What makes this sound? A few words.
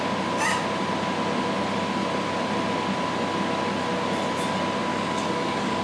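fan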